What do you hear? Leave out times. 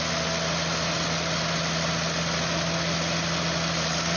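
Caterpillar D6N crawler dozer's 3126B six-cylinder diesel running steadily while parked.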